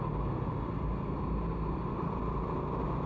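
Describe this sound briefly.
Yamaha Vega ZR underbone motorcycle cruising at steady speed: the engine runs under a steady low rumble of wind and road noise on the camera microphone.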